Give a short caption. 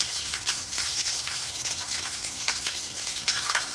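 A thin stream of rainwater pouring steadily onto wet terracotta floor tiles, splashing, with a dense crackly patter of drops around it.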